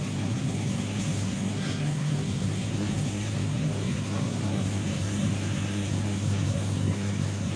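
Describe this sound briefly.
Aquarium air pump humming steadily, with the hiss of air bubbling up from the air stone in the tank.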